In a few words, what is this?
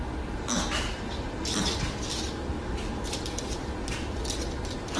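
pig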